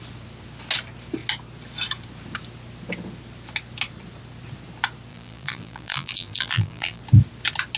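Light plastic clicks and crackles of a clear stamp sheet being handled and a small clear stamp peeled off its backing, scattered at first and coming quicker near the end.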